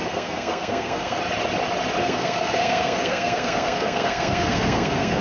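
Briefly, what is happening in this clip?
Golf cart running along a paved road, with steady motor, road and wind noise.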